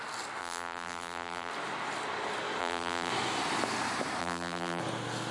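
A car driving past, its tyre and engine noise building gradually to a peak about three and a half seconds in and then easing off.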